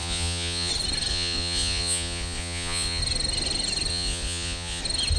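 Insect chirring in a steady high buzz of rapid, even pulses, coming in trains about one to two seconds long with short gaps between them.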